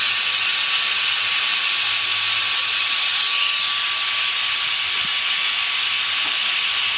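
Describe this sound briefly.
Handheld electric rotary tool running at high speed with a steady whine, its bit grinding and carving wood.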